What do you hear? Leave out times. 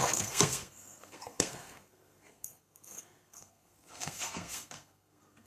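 Basset hound playing with a small plastic spinning top on a hard floor: a busy run of nail clicks, scrabbles and knocks as she paws at it and shakes her head.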